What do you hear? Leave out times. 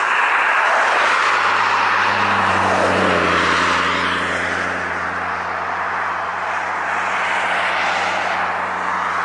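Road traffic.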